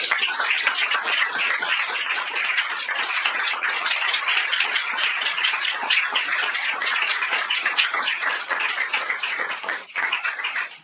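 Audience applauding in a small lecture room, a steady dense clatter of many hands that thins out and dies away near the end.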